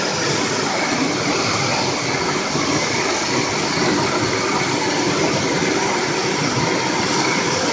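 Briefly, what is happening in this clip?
Steady rushing of a mountain stream and its small falls, an even noise with no clear tone that holds without break.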